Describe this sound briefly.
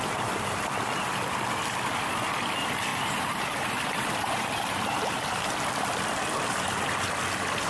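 Shallow rocky creek running and gurgling steadily, with water churned by a Traxxas TRX-4 Sport RC rock crawler driving through it.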